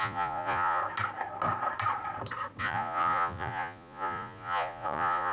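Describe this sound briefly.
Metal spoon stirring in a ceramic mug, scraping and clinking against the sides in many quick clicks with a faint ringing tone from the mug.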